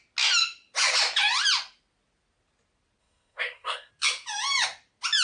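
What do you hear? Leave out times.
Indian ringneck parakeet giving short, high calls with rising and falling pitch. They come in three groups.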